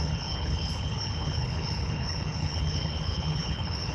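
Steady, high-pitched chorus of night insects trilling on and on, with a faint low rumble underneath.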